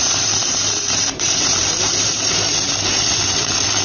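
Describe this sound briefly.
Stick (MMA) welding arc from a Victor MMA-200 DC inverter welder, an electrode burning on a steel bar: steady crackling spatter.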